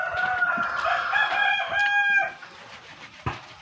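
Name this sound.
rooster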